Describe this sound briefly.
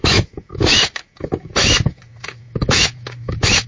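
Cordless drill-driver run in about five short trigger bursts, backing screws out of a battery pack's circuit board.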